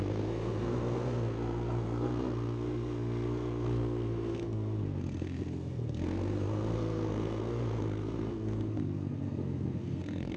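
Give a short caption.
Crossfire 250 quad bike's engine running under way on a dirt track, the engine note rising and falling with the throttle and dipping briefly a few times, with a steady hiss of wind and track noise over it.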